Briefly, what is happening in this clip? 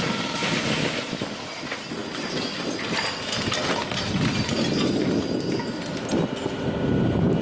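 Demolition excavator breaking apart a brick building's glass-block wall: continuous crunching, cracking and clattering of glass block, brick and concrete breaking and falling.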